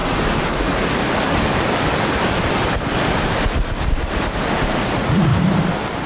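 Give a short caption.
A swollen, fast river rushing loudly over rocky rapids in a steady roar, its water high and muddy after heavy rain the night before. A thin steady high-pitched note runs above it.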